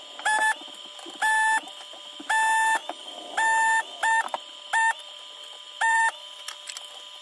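Desoldering gun's vacuum pump buzzing in seven short bursts, each lasting a fraction of a second, as solder is sucked off the pins of the old power switch on a Commodore 64 motherboard.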